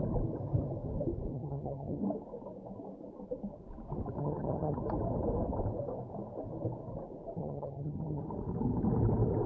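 Muffled underwater water noise: a dull rush with nothing high in it, swelling and fading, strongest again about nine seconds in.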